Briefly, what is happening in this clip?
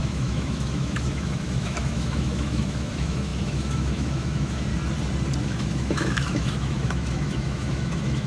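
Steady low rumble of restaurant room noise, with a few faint light clicks.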